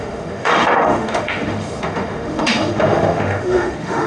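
Pool shot with billiard balls clacking: a loud sharp crack about half a second in, then several lighter clacks over the next two seconds as the balls collide.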